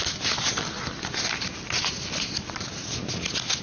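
Small paper instruction leaflet being folded up by hand: faint rustling and crinkling with a scatter of soft crackles, a few sharper ones near the end.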